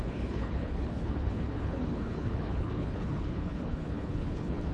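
City street ambience: a steady low rumble of traffic and the general hum of a busy town street.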